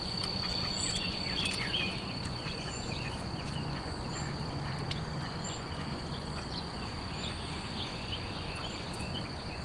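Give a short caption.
A steady high-pitched insect trill over low background noise, with scattered short chirps and a few faint clicks.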